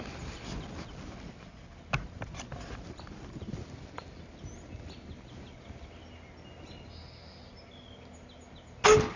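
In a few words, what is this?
crossbow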